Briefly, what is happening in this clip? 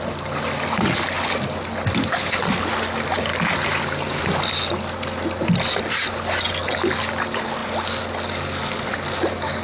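Water lapping and slapping against a boat's hull, with a steady low hum underneath, some wind on the microphone, and scattered short knocks and clicks.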